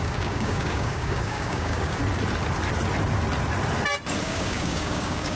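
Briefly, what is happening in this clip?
Heavy earthmoving machinery running, a steady diesel engine and machine noise.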